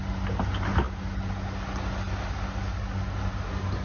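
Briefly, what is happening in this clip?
Suzuki 250 outboard motor running steadily as the boat cruises, a low even hum.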